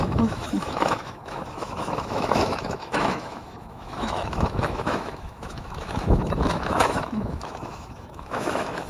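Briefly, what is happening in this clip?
Plastic bags and food packaging rustling and crinkling in irregular bursts as they are rummaged through and shifted about, with items knocking against plastic crates.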